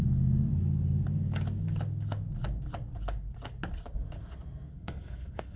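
A deck of tarot cards being shuffled by hand: a quick run of light clicks, about four or five a second, starting about a second in.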